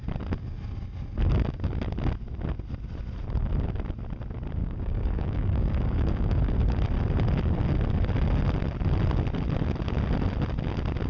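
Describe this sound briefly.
Wind buffeting a vehicle-mounted action camera's microphone while riding a Can-Am on the road, with the vehicle's engine and road noise underneath.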